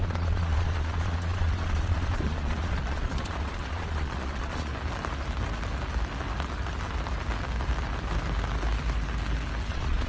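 Steady rain pattering on umbrellas, an even hiss with a steady low rumble underneath.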